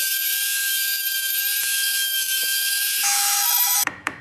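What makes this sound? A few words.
router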